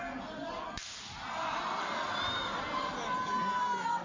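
A single sharp, slapping crack of a strike landing in a wrestling ring, about a second in, followed by the arena crowd shouting and cheering loudly.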